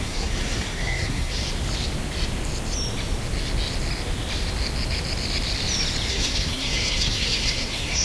Dusk nature sounds Ambisonic Aformat
Ambisonic test recording made with a Sennheiser Ambeo mic into a Sound Devices MixPre 6 II. Mic position was 'endfire'. Not too much action but it gives a good idea of how a quiet ambience sounds in ambisonic. You will need the Sennheiser Ambeo plugin in order to convert this recording into B-format.